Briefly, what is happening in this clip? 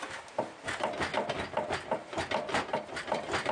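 Irregular metallic clunks, clicks and knocks as a 2003 Ford Explorer's transfer case is rocked back and forth by hand to work it loose from the back of the transmission.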